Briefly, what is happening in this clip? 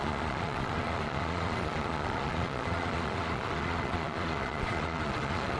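Combine harvesters working standing corn: the engine and threshing machinery give a steady, loud drone laced with a few steady whines.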